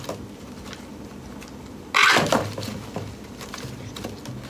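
Harlequin macaw chick being hand-fed by syringe gives one short, loud, harsh call about two seconds in, with faint soft clicks around it.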